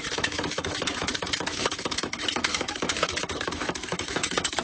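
Steel spatulas chopping and tapping fast on the stainless steel cold plate of a rolled-ice-cream machine, breaking fresh fruit into the cream base: a dense run of sharp metal clicks, several a second.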